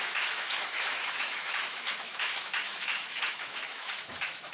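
Audience applauding: dense, uneven clapping that gradually dies away toward the end.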